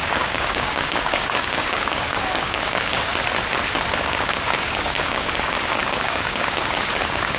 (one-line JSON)
{"title": "Budapest, Palatinus strand, Hungría - Water and light show in fountain", "date": "2019-09-10 19:53:00", "description": "Recorded with the XY microphone of a Zoom H&.", "latitude": "47.53", "longitude": "19.05", "altitude": "104", "timezone": "Europe/Budapest"}